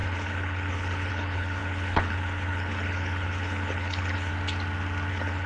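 Steady low hum, with one sharp click nearly two seconds in and a fainter click near the end.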